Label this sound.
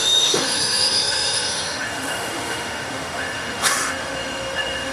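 train horn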